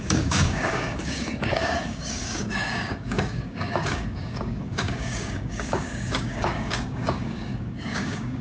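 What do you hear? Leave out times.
Handling noise from a phone being carried and covered.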